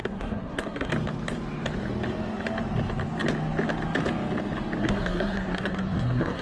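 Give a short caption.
Small screwdriver driving a tiny retaining screw into a metal wheel collar, with irregular light clicks and taps of the tool against the parts over a faint steady hum.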